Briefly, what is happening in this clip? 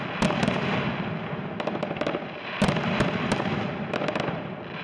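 Fireworks display: a single boom.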